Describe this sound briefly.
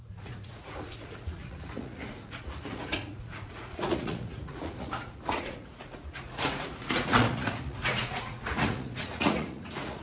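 Footsteps crunching and scuffing over the loose gravel and rock floor of a mine tunnel, in an uneven walking rhythm, over a steady low hum.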